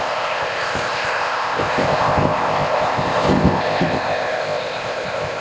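John Deere T670i combine harvester running while harvesting barley: a steady, unbroken drone of the engine and the threshing and cutting machinery.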